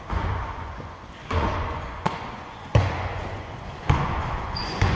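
Basketball bouncing on a gym court floor: a handful of separate thuds at uneven intervals of about a second, with a brief high squeak near the end.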